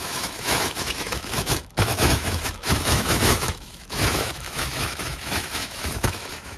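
Plastic packaging, bubble wrap and a thin plastic bag, crinkling in repeated bursts as it is handled and pulled away, stopping shortly before the end.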